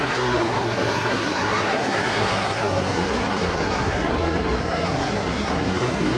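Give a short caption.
A field of street stock race cars running laps on a dirt oval, several engines at full throttle overlapping, their pitch rising and falling as the cars go through the turns and pass.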